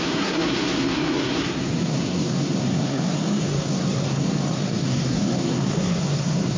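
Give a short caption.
Wood-Mizer band sawmill running.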